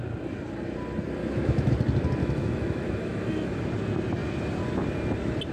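Motorcycle engine running while riding along a road in traffic, with a couple of short horn beeps from other vehicles.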